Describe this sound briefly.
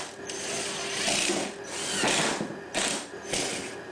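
Small cordless drill running in a series of short bursts, about half a dozen, driving screws to fasten grid-tie inverters into a plastic box.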